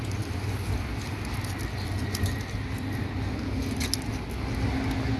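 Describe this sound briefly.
Light rustling and scratching as a hand strokes a cat's fur, with scattered small clicks over a low steady hum.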